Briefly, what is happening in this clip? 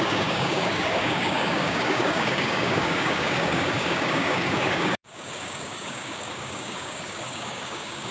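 Waterfall rushing steadily.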